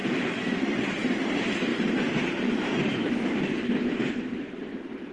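Double-stack container freight train's wheels rolling steadily over the rails as the cars pass, fading away after about four seconds as the end of the train goes by.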